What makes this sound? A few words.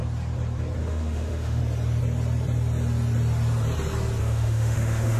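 engine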